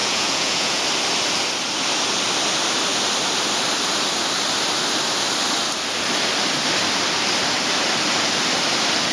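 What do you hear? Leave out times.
Waterfall and whitewater rapids pouring over rock: a steady, loud rush of water.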